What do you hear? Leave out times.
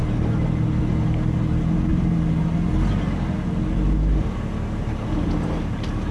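Jeep engine running at low revs while crawling over rock.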